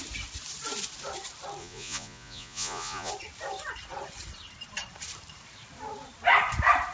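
A run of short, quiet animal calls, then a dog's louder yipping barks near the end.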